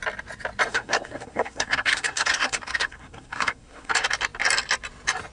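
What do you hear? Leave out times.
Handling noise on a workbench: irregular clicks, taps and scrapes as an aluminium instrument front panel with BNC connectors and small amplifier circuit boards are picked up and fitted together.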